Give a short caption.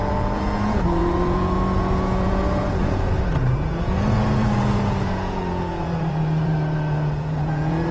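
Suzuki GSR 750's inline-four engine heard from the rider's seat while riding through bends.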